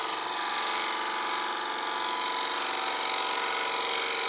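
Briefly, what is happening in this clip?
A wood lathe spins a dry elm bowl while a turning tool cuts away the tenon at its base: a loud, steady cutting hiss of the tool on the wood over the lathe motor's whine.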